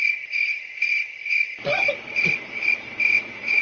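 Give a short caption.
Cricket chirping.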